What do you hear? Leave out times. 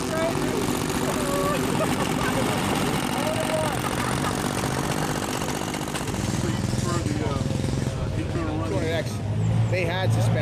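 Small single-cylinder off-road go-kart engines running hard against each other in a tug of war on a tow strap, rear tires spinning in sand.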